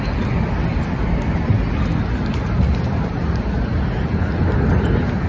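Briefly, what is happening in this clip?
City street ambience: a steady rumble of traffic with scattered voices of people nearby.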